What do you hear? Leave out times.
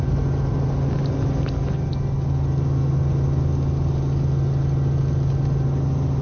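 Helicopter engine and rotor drone heard from inside the cabin: a loud, steady, low hum that does not change, as the helicopter lifts off.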